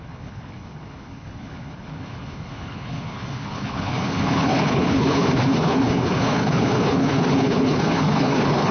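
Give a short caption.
Two coupled DB Class 430 electric multiple units passing at speed.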